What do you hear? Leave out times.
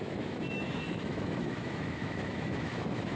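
Road noise of a moving vehicle in traffic.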